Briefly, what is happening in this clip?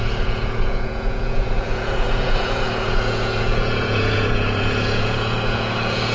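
Case IH 2294 tractor's six-cylinder diesel engine running under load while it pulls a baler uphill, a steady drone heard from across the field with its pitch wavering slightly.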